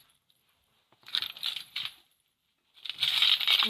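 A bunch of key rings and metal keychain clips jingling as they are handled, in two spells: one about a second in lasting about a second, and another starting near the end.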